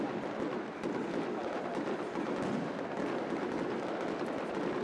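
Fireworks going off: a dense, continuous crackling and popping of many small bursts at a steady level, with no single big bang standing out.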